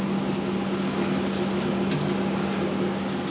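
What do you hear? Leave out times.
Steady droning hum and rush of an indoor shooting range's ventilation system.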